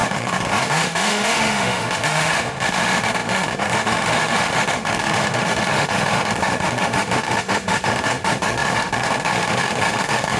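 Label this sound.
car engine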